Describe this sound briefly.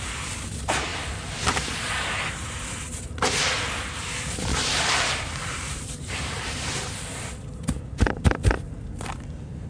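Hands crumbling and rubbing dry, crumbly sand-cement mix in a bowl.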